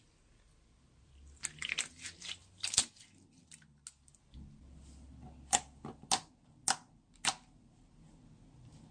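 Clear slime being worked by hand, giving off sticky clicks and pops: a cluster about one and a half seconds in, then five sharp single pops near the end.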